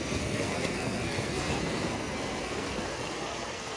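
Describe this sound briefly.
Small waves breaking and washing up on a sandy beach.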